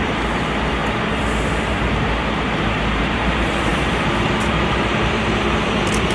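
Convoy of armoured military vehicles driving by on a dirt road: a steady rumble of engines and tyres.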